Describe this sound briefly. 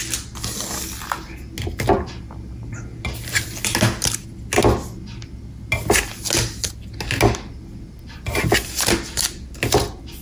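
Cardboard trading cards being handled and flipped through by hand.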